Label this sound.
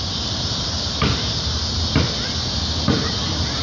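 basketball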